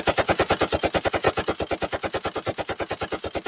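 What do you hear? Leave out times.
Machine gun firing one long unbroken stream of automatic fire.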